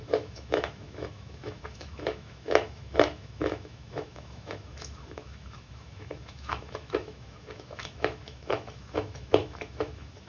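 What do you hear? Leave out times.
A mouth crunching and chewing pieces of baked clay pot.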